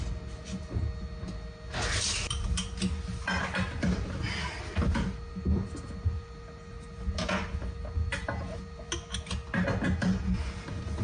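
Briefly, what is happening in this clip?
Irregular clicks, taps and knocks of copper pipe and hand tools being handled and measured against a cabinet panel, over a faint steady hum.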